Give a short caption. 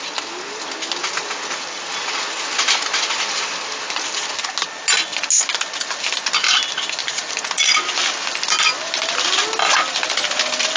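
Irregular metallic clinks and clanks as steel barbells and iron weight plates are knocked against and hung on steel wall-mounted storage pegs.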